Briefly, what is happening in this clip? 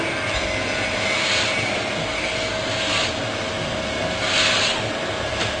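Gas-fired 10 kg drum coffee roaster running.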